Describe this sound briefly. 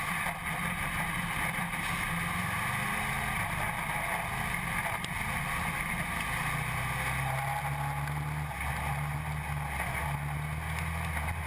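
Pro Stock dirt-track stock car's engine running at racing speed, heard through a camera mounted on its hood. The engine pitch rises and falls over and over as the throttle opens and closes.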